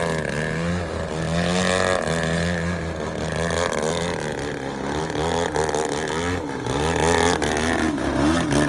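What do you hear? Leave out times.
Large-scale radio-controlled aerobatic plane's GP 123 engine and propeller, the revs rising and falling over and over as the plane hangs on its prop and manoeuvres.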